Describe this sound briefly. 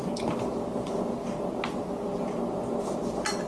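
Chewing and a few light clicks of a fork and knife against a plate, over a steady low hum.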